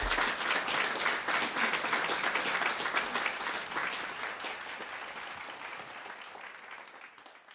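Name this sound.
audience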